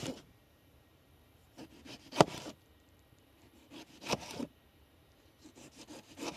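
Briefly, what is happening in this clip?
Kitchen knife slicing through a tomato on a cutting board.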